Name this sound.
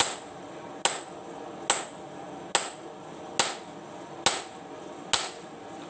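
hammer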